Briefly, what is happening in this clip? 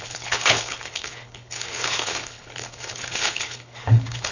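Foil wrapper of a Bowman Draft trading-card pack crinkling in irregular bursts as it is torn open and peeled off the cards by hand.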